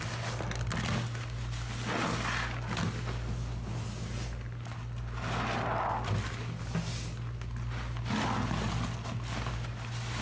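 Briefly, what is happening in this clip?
Foam sponges squeezed and kneaded by gloved hands in a basin of sudsy liquid: wet squelching and crackling foam in irregular bursts, with a few sharp squishy pops. A steady low hum runs underneath.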